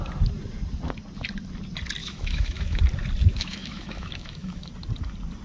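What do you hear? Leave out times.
An arm groping in a flooded mud hole: wet squelching and sloshing of muddy water.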